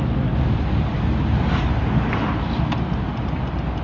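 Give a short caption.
Steady engine and road noise heard from inside a moving car at city-street speed.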